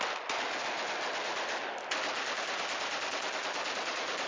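Celebratory gunfire from AK-47 rifles: a few separate shots, then from about half a second in, dense, unbroken rapid automatic fire.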